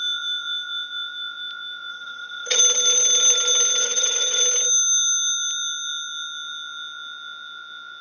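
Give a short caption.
Western Electric bell box's twin gongs ringing, driven by a telephone test set on its low ring setting.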